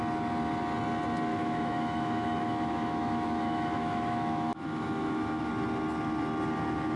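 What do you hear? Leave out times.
Cabin noise of a Boeing 737-800 climbing after takeoff, heard from a window seat by the wing: the CFM56-7B turbofans' steady drone, with several steady whining tones over a rushing noise.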